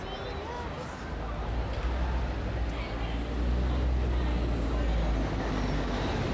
neoscenes: in front of Baptist Church